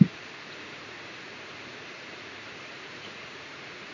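A single short mouse click just after the start, then only a faint steady hiss of room tone.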